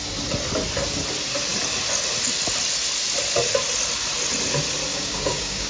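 Food sizzling steadily as it fries in hot oil, with a few light knocks from a utensil.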